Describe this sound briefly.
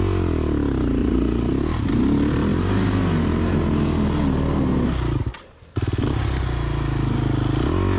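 Enduro dirt bike engine revving up and down under load as the rider climbs.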